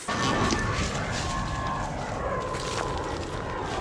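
Steady low rumbling noise on the microphone, starting abruptly about a third of a second in, with faint thin high tones over it.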